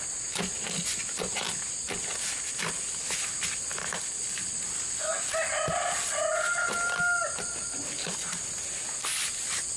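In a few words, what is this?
digging bar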